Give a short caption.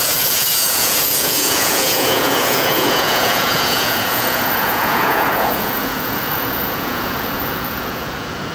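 JR East E231 series electric train passing at speed.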